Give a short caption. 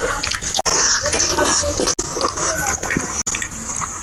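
Close-miked chewing and wet mouth smacking of a person eating rice and curry by hand: a dense run of small irregular clicks and squelches.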